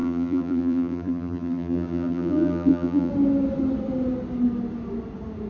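Electric commuter train pulling into an underground station, its motor whine falling slowly and steadily in pitch as it brakes, over a rumble of wheels.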